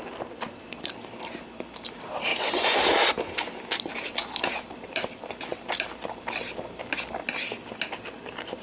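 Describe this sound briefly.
A person eating Indomie instant noodles close to the microphone: wet mouth clicks and chewing sounds throughout.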